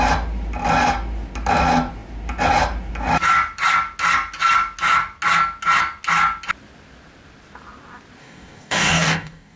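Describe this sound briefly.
Hand file scraping back and forth on the metal crank handle of an antique coffee grinder.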